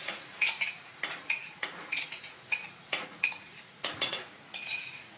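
A metal spoon clinking and scraping against a bowl and a metal pan in a dozen or so irregular sharp taps, each ringing briefly, as yogurt is scraped into a pan of prawn masala.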